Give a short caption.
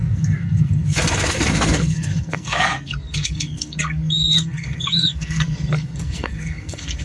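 Pigeons' wings flapping in several short bursts, with brief high chirps from birds scattered between them, over a steady low rumble.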